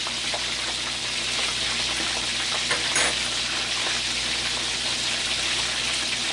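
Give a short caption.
Chicken leg quarters frying in hot oil, a steady sizzle as the skin crisps.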